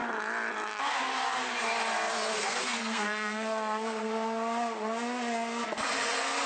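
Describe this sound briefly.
Rally cars at full speed on a tarmac special stage, one after another, their engines revving hard. The pitch climbs and drops repeatedly through gear changes and lifts as each car approaches.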